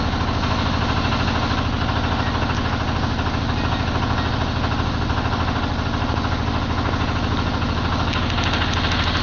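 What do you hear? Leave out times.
A steady engine hum, like an engine left running at idle, unchanged throughout.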